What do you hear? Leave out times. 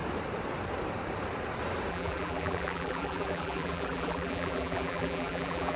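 Mountain stream rushing over rocks in shallow rapids, a steady full rushing noise.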